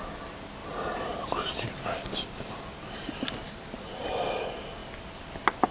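A man's faint, indistinct voice, low and barely voiced, with a few small handling clicks and one sharper click near the end.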